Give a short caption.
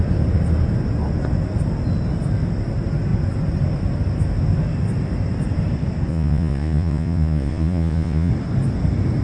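Crickets chirping in a steady, continuous high trill, over a low rumble.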